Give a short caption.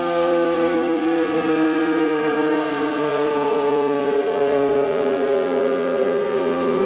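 Sentry 40V2T dual-tone rotating outdoor warning siren winding down after its Alert signal, the two chords of its tone falling slowly and steadily in pitch while it stays loud.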